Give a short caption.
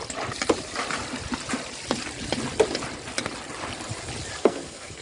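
Chopped garlic sizzling in hot oil in a large wok, stirred with a metal ladle that scrapes and knocks against the pan several times.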